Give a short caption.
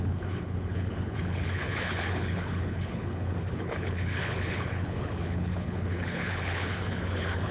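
Steady low drone of ship engines.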